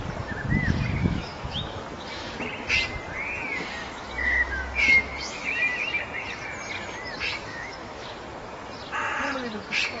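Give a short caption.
Small birds chirping and twittering in short repeated calls, over a faint background, with a few light knocks and rustles of tools and paper being handled.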